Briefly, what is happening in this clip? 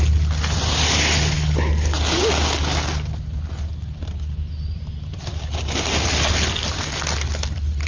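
Dry fallen leaves crunching and rustling in irregular bursts as someone moves through the leaf litter.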